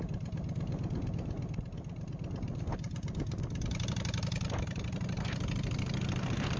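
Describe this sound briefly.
Motorcycle engine idling.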